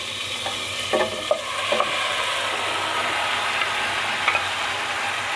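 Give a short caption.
Marinated beef sizzling in hot oil. It starts suddenly as the meat goes into the pot and eases slowly, while a wooden spoon stirs it and now and then clicks against the pot.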